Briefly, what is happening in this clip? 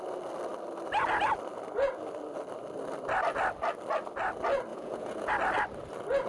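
A dog barking.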